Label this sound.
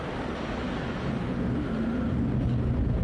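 gas torch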